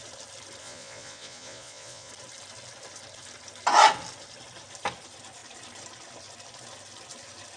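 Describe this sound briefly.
Tomato sauce simmering with a faint, steady sizzle in a frying pan as a metal spoon fills the fried aubergines.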